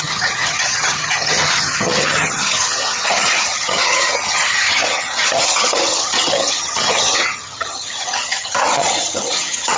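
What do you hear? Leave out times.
Spatula scraping and clacking against a metal wok as frog meat and basil leaves are stir-fried, over a steady sizzle.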